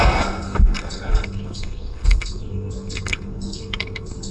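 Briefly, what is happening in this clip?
Irregular clicks and knocks of fishing gear being handled on a bass boat's deck as the landing net is picked up and swung out.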